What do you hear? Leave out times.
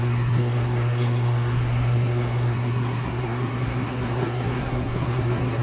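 Electric motor of a heavy-duty paper cutter running with a steady low hum while the machine runs its automatic cut.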